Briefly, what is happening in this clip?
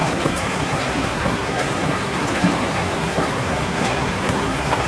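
Steady rain falling.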